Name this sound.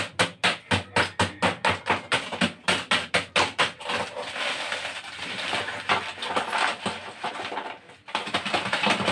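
ice crushing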